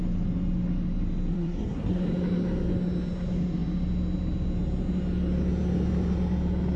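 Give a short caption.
Nitehawk street sweeper truck on an Isuzu cabover chassis running while it sweeps. A steady, loud engine and machinery drone with a strong low hum over a rumble.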